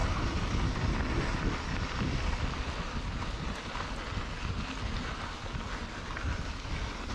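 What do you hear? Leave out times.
Wind buffeting the camera microphone over the rumble of mountain bike tyres rolling fast on a dirt trail, with the bike rattling now and then.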